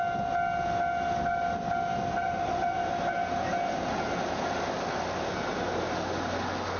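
Level-crossing alarm ringing with an even pulsing two-tone sound that fades out about three and a half seconds in, as a diesel railcar train passes close by. The rumble of wheels and the low hum of the railcar engines grow louder in the second half.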